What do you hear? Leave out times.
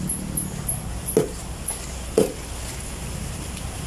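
Sharp knocks and taps of a hand tool working the soil around a plant.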